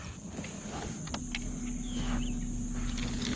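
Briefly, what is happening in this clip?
Knocks and rattles of gear being handled in an aluminium-and-carpet bass boat.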